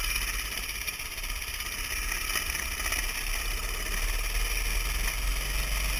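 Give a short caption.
Dirt bike riding a dirt track.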